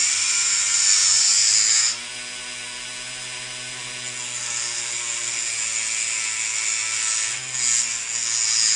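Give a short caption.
Rotary tool with a cut-off wheel running at speed, its motor whine steady, grinding through a thin brass tube.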